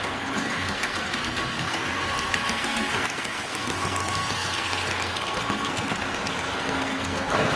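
Bachmann HO scale diesel model train running on its track: a steady whir of the locomotive's small electric motor and the rolling of wheels on the rails. The sound shifts about three and a half seconds in and gets louder about seven and a half seconds in.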